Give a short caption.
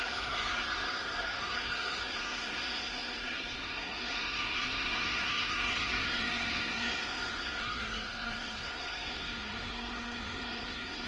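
Two-stroke glow (nitro) engine of an Align 600 radio-controlled helicopter running in flight: a steady high-pitched engine buzz whose pitch shifts a little a few times as the helicopter manoeuvres.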